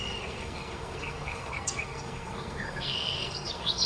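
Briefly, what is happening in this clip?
Songbirds singing.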